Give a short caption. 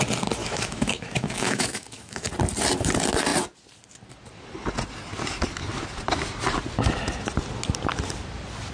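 Cardboard shipping box being pulled and torn open by hand: irregular ripping and scraping of cardboard and tape in uneven bursts.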